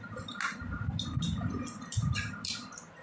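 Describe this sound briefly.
A knife cutting poda pitha, a dense baked rice cake, in a steel plate: irregular sharp clicks and clinks as the blade meets the metal plate, with dull knocks as it presses through the cake. Glass and metal bangles on the cutting wrist clink along with the strokes.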